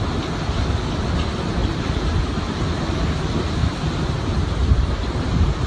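Hurricane wind and driving rain, a steady, unbroken rush of noise.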